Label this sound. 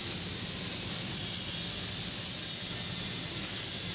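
arc welder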